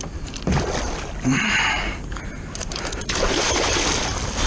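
Water splashing as a hooked dogtooth tuna thrashes at the surface beside a kayak, in two spells about one and a half seconds in and again near the end, with scattered small knocks and clicks.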